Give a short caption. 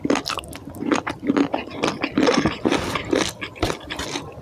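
Close-miked chewing and biting of chicken curry with rice eaten by hand: a steady run of short mouth clicks and smacks.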